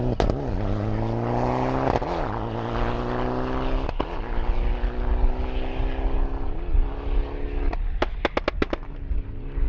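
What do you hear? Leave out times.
Mitsubishi Mirage Proto rally car driven hard on gravel over several passes: the engine revs rise and drop repeatedly through gear changes, with gravel spraying from the tyres.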